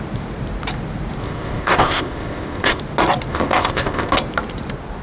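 Utensils clinking and scraping against a metal pan and a small steel cup while food is stirred and served: a run of sharp clinks over about three seconds, the first the loudest.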